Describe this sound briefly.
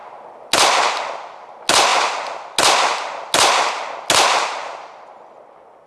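Ten 9mm pistol shots from a Heckler & Koch VP9.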